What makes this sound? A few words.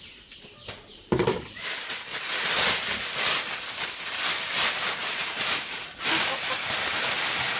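plastic bag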